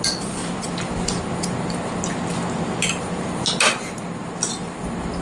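Spoons or forks clicking against plates now and then while noodles are eaten, the loudest a quick pair of clinks about three and a half seconds in, over a low steady hum.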